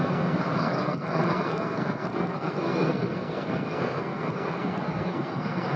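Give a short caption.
Airbus A321-211 jet airliner's CFM56 turbofan engines running at taxi power as the aircraft rolls along the taxiway: a steady low rumble with a faint high whine.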